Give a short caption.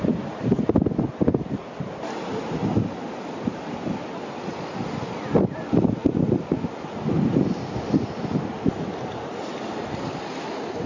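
Gusty wind buffeting the microphone in irregular bursts, over a steady wash of breaking sea waves.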